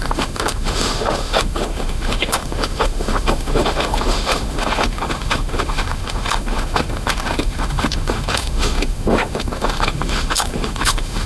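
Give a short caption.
Close-miked eating of a spicy stir-fried webfoot octopus wrapped in a red-leaf lettuce leaf.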